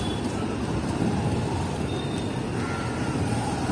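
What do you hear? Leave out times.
Busy street traffic: motorbike and car engines running close by, a steady rumble.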